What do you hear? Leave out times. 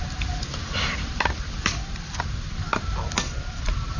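A coconut being cracked open with a knife, struck with bashing blows rather than chopping cuts.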